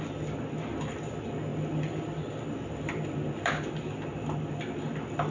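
A few light clicks and ticks from hands working over a cooking pot, the sharpest about three and a half seconds in, over a steady low hum.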